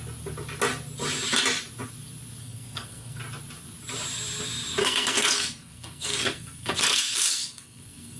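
Hand ratchet clicking and small metal parts clinking in short bursts, the busiest stretch about halfway through, as 10 mm bolts are run into an automatic transmission pan.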